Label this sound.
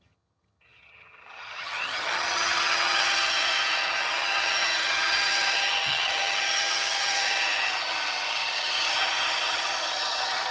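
belt sander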